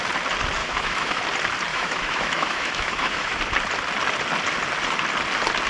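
Steady rain falling, an even, dense hiss.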